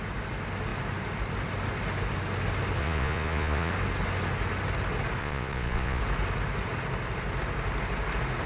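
Steady rain falling on a vehicle's roof and windows, heard from inside the cabin, over a low steady hum.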